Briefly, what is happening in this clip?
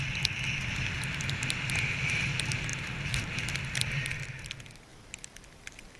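Skiing through deep powder with the action camera on the skier.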